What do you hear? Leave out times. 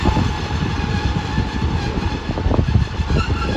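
Class 150 Sprinter diesel multiple unit pulling away along the platform: its underfloor diesel engines and wheels rumble on the rails.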